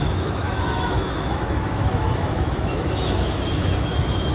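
Outdoor city ambience: a steady low rumble, with faint thin high tones at the start and again about three seconds in.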